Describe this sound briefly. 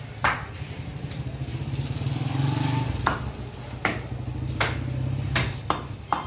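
Butcher's cleaver chopping beef on a wooden chopping block.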